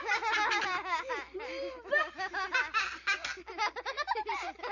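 A young girl laughing hard, in quick high-pitched bursts of 'ha ha ha' that run on without a break.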